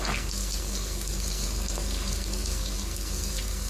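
Bottle-gourd pakoras sizzling and crackling in hot oil in a kadai, over a steady low hum; they are still soft inside and being fried until reddish-brown. A brief spatula scrape sounds about a quarter second in.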